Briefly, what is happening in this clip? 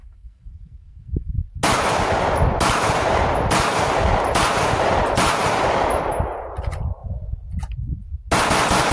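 Smith & Wesson M&P 2.0 Spec 9mm pistol fired.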